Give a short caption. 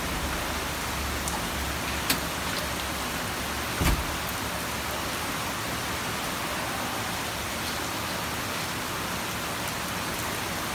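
Steady, even background hiss.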